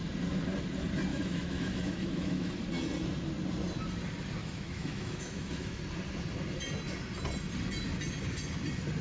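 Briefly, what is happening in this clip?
Loaded CSX coal hopper cars rolling past, their steel wheels running steadily on the rails, with scattered clicks later on.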